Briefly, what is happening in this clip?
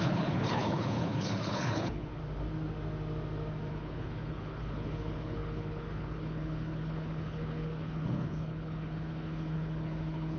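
Skid steer loader engine running steadily at a low idle hum.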